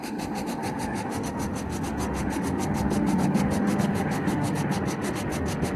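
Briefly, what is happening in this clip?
Spirit box sweeping through radio stations.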